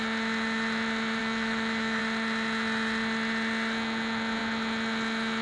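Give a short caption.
Electric motor and propeller of a Hobby King Bixler model plane, heard through its onboard camera.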